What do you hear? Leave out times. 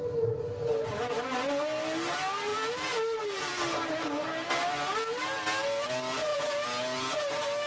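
Renault Formula One racing engine running at high revs.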